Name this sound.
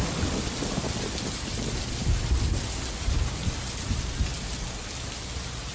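thunderstorm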